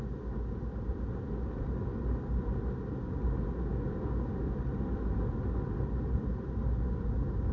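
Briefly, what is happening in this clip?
Renault Clio RS 200 EDC's turbocharged 1.6-litre four-cylinder heard from inside the cabin at track speed, under a heavy rumble of road and tyre noise. The engine note rises and falls a little through the corners.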